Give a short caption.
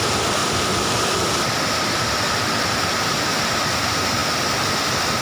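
Small waterfall and stream rushing over rocks into a pool: a loud, steady rush of falling water, its tone shifting slightly a few times.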